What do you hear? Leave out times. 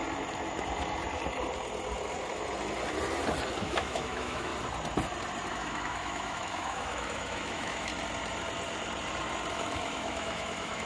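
Electric motor and gear drive of an Escalera stair-climbing hand truck running steadily as it climbs wooden steps with a refrigerator strapped on, with a few sharp clunks along the way.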